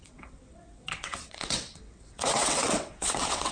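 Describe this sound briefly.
Light clicks and taps from handling a small facial-oil bottle.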